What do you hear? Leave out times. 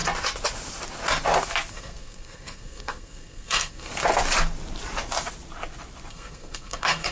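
A motherboard and its black foam packing being handled: foam rubbing and rustling, with scattered light clicks and taps as the board and foam touch the desk.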